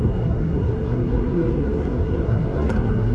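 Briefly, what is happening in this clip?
Cabin noise inside a Boeing 737-800 over the wing while it taxis after landing: a steady drone from the engines and cabin air, with several held tones.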